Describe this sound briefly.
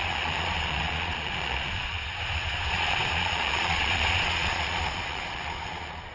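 Wind rushing and buffeting over the camera's microphone as a skydiver descends under an open parachute canopy.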